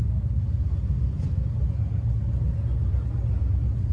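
Steady low rumble of motorcycles on the move, engine and road noise with no clear rise or fall.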